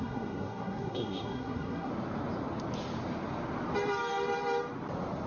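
Intercity coach buses passing on a road with steady engine and traffic noise; a bus horn gives a brief faint toot about a second in, then sounds loudly for just under a second about four seconds in.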